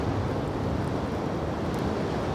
Avaiki Cave, Makefu, Niue - Avaiki Cave Atmos
June 2012